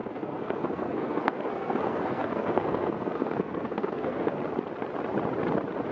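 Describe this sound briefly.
Britânia Turbo B400 40 cm 130 W fan running at its maximum speed: a loud, steady rush of moving air.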